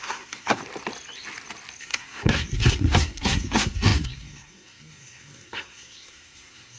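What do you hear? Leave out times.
Dried maize being shelled by hand, kernels clicking and pattering as they are rubbed off the cob.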